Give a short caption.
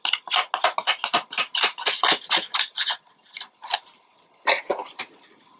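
Paper and card handled under the fingers on a cutting mat.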